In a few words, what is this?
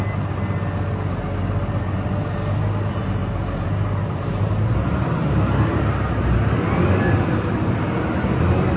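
wheel loader engine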